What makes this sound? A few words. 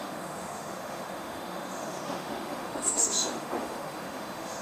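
bird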